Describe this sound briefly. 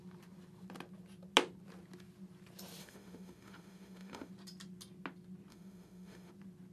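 Helmet cheek-pad snap fasteners being pressed home.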